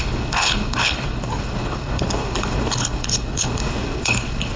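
A fork scraping spices off a small plate into a bowl: a few short scrapes in the first second, then faint light clicks and one sharp clink about four seconds in.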